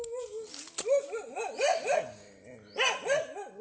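A voice holding a long even tone at the start, then a run of short rising-and-falling calls, several a second, through most of the rest.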